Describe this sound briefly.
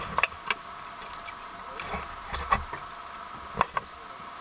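A handful of sharp knocks and clicks from gear being handled aboard a small inflatable boat, over a steady hum.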